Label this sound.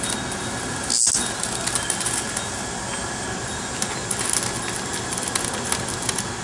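cicada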